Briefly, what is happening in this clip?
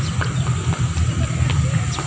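Outdoor ambience: a steady low rumble under a continuous high, thin drone, with scattered short chirps and ticks.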